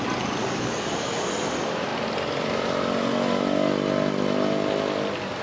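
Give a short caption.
Street traffic running by.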